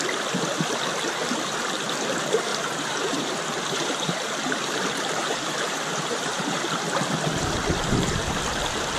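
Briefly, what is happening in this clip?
Shallow creek water running steadily over stones and gravel.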